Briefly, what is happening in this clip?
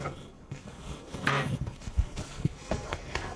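A sponge loaded with acrylic paint scrubbed back and forth over a canvas.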